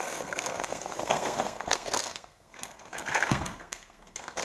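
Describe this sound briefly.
Crisp fried chips being poured from a plastic snack bag into a plastic jar: the bag crinkles while the chips rustle, clatter against the jar and spill onto the table, in irregular bursts with a few short pauses.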